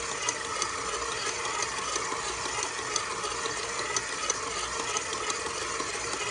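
Electric stand mixer running steadily with a dough hook, kneading bread dough in a stainless steel bowl: an even motor whine with a faint, uneven light rattle of the hook and bowl.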